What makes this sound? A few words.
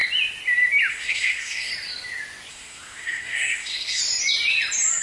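bird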